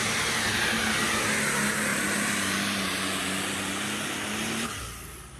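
Superstock pulling tractor's turbocharged diesel engine running hard at high revs while pulling the sled, its pitch and turbo whine sagging slightly under the load. About four and a half seconds in it cuts off, leaving a quieter, lower engine idling.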